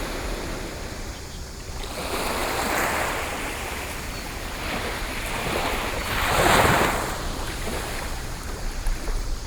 In the small fishing port, Sound of the waves
Shoufeng Township, 花東海岸公路54號, 28 August 2014, 17:49